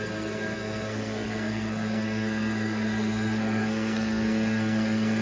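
Leaf blower engine running steadily, a constant droning hum that grows slightly louder.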